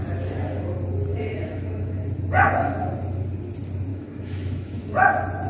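A dog barking three times, single barks about three seconds apart, over a steady low hum.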